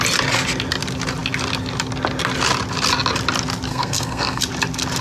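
Clear plastic doll packaging crinkling and clicking irregularly as it is handled and pulled away from the doll.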